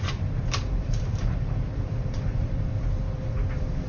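Steady low background rumble with a faint steady hum, and a few light clicks and taps in the first second and a half.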